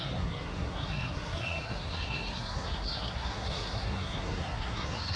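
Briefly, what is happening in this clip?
Flint and steel being struck.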